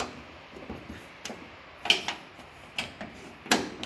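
Metal clicks and clunks of the bonnet catch on an Armstrong Siddeley Whitley being worked to release the bonnet: about ten separate sharp knocks, the loudest about two seconds in and near the end.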